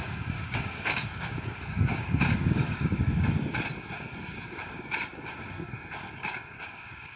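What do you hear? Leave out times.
John Deere 6215R tractor and John Deere 1433 large square baler working through a windrow of hay.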